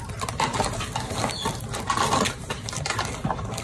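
Two pet parrots scuffling over an empty cardboard box: faint, scattered taps, scrapes and clicks, the sharpest about half a second in.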